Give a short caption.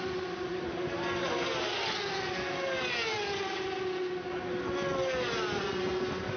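A pack of racing superbikes passing at speed, several high-revving engines overlapping. Their pitch falls and climbs again several times as they go by.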